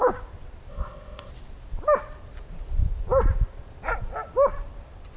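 A German Shepherd-type dog barking, about six single barks at uneven intervals, three of them close together near the end.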